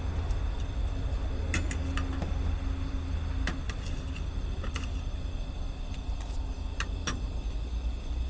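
A few sharp clicks of a spoon against a plate while eating, spaced irregularly, over a steady low hum.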